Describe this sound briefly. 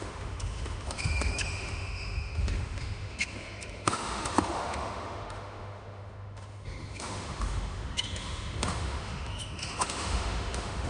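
Badminton rally: rackets striking the shuttlecock again and again, court shoes squeaking on the court mat, and footsteps, with the echo of a large hall. A steady low rumble lies underneath.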